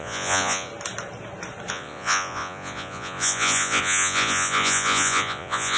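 Paper cleaning cloth rustling as it is handled, then a rapid run of squirts from a trigger spray bottle of alcohol onto the cloth over the last few seconds, with the trigger clicking.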